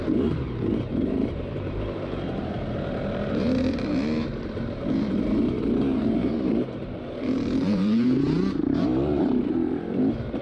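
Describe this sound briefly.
Dirt bike engine heard from onboard, revving up and falling back again and again as the bike is ridden around a motocross track, with rattling and knocks from the bike over the bumps.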